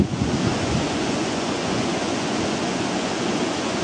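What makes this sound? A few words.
ambient noise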